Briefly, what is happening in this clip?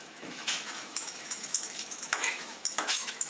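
Yorkshire terrier puppies playing.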